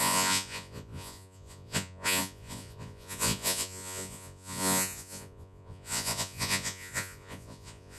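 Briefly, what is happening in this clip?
Clear packing tape being cut with scissors and torn from a cardboard box, the tape and cardboard crinkling and scraping in short, irregular bursts with brief quieter pauses.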